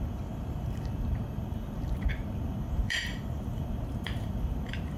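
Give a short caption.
A metal spoon clinking against a plate while eating.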